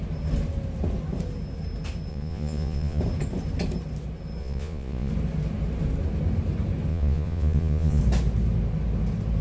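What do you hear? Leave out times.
Scania N250UD double-decker bus's five-cylinder diesel engine and drivetrain running on the move, heard from inside on the upper deck with road noise and interior rattles.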